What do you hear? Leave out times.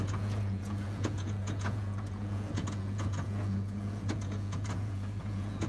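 Automatic orange-juicing vending machine running: a steady motor hum with irregular clicks and knocks from its squeezing mechanism as it juices oranges.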